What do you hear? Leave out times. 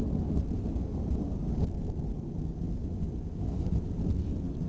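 Thunder rumbling low and steady from an overhead thunderstorm.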